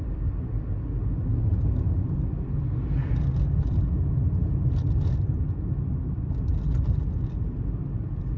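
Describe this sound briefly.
Car driving at low speed, heard from inside the cabin: a steady low rumble of engine and tyres on the road, with a few short knocks scattered through it.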